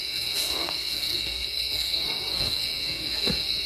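Steady, high-pitched chorus of night insects, with a few faint soft knocks.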